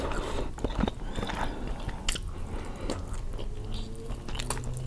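Whole rotisserie chicken being pulled apart by hand: faint, scattered wet clicks and soft tearing of skin and meat as a wing is worked off the bird.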